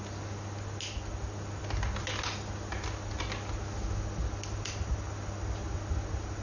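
Sharp plastic clicks from handling felt-tip markers, as caps are snapped on and pulled off: two loud clicks about four seconds apart, with a few softer ticks between them, over a low steady hum.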